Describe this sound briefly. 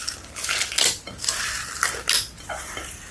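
Homemade slime mixed with foam beads and sprinkles being kneaded and squeezed by hand in a glass bowl.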